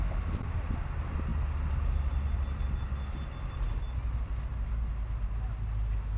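Open-topped safari tour vehicle driving along: a steady low engine and road rumble.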